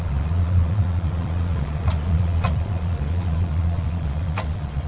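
Three sharp, separate clicks, about two seconds in, half a second later, and near the end, from a crankshaft being turned slowly forward by hand. A low steady rumble runs under them.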